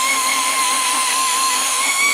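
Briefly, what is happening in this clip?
Brushless cordless drill-driver in first gear boring into a wooden beam with a 20 mm wood auger bit: a steady motor and gearbox whine that sags slightly in pitch as the bit bites.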